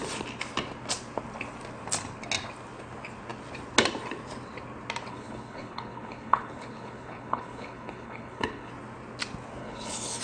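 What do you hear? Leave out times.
A man eating noodles and Korean side dishes.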